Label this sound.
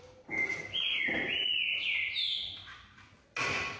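bicycle fender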